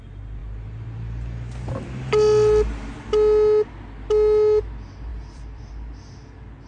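Telephone busy tone from an iPhone on a call that did not connect: three beeps of one steady tone, each about half a second long with half-second gaps. The network is reporting the called phone as busy.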